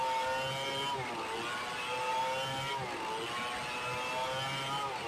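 Stihl 070 two-stroke chainsaw running at full throttle while ripping a red meranti log lengthwise. Its engine pitch dips under the load of the cut and recovers, three times, about every two seconds.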